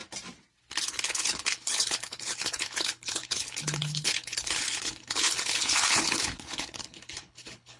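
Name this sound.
plastic wrapper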